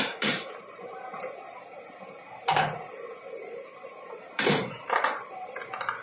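Plastic jar of a Bolde Super Processor food processor being set on and twisted into place on its motor base: a few hard plastic knocks and clunks, a pair at the start, one about two and a half seconds in and a louder pair around four and a half seconds in.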